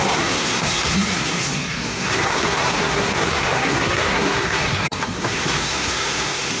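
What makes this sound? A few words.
bag sewing machine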